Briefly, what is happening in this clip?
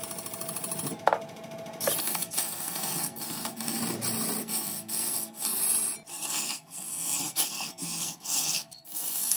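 Wood lathe spinning a large workpiece while a turning tool cuts into it: a steady hiss and scrape of wood shavings over a faint motor hum, chopped by many short abrupt breaks.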